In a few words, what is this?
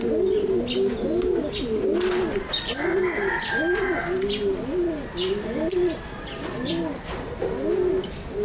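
pigeon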